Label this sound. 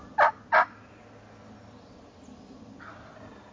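turkey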